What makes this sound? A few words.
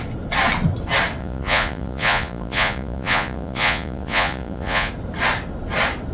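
grooming brush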